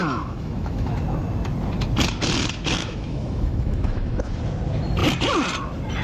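Pneumatic impact wrench on the brake caliper bolts, run in short bursts, its motor winding down in a falling whine after the bursts at the start and about five seconds in. A steady low workshop rumble runs underneath.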